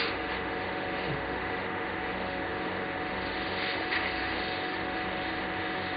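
A steady machine hum holding several fixed pitches, with a brief hiss of noise right at the start.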